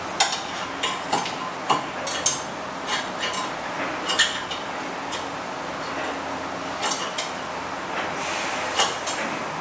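Sharp metal clinks and taps from hand tools and a small metal rod being handled and worked at a bench vise while a hinge pin is made: about a dozen irregular clicks, most in the first half, over a steady background hiss.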